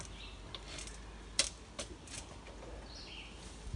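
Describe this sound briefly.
Irregular clicks, taps and scuffs of a hiker's boots and gear against rock while squeezing through a narrow rock passage.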